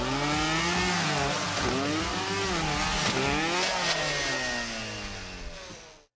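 Trials motorcycle engine revving up and down in repeated blips, about one a second, then cutting off suddenly near the end.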